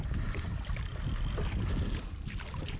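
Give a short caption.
Water sloshing and slapping against a kayak's plastic hull in an ocean swell, with wind buffeting the microphone.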